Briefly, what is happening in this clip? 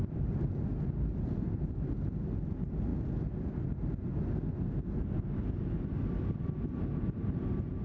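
Cabin noise of a Boeing 737-800 landing, heard inside at a window over the wing: a steady, loud roar of engines and airflow.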